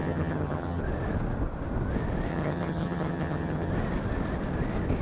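Motorcycle running at road speed: a steady rush of wind noise on the rider's helmet-mounted microphone over the engine.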